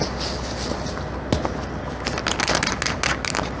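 Small plastic bottles being opened by hand: one sharp click about one and a half seconds in, then a quick run of clicks and crackles as the caps are twisted and worked loose.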